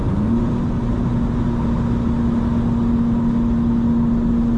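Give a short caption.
2025 BMW M4 Competition xDrive's twin-turbo 3.0-litre inline-six cruising at a steady pitch over loud road and tyre noise.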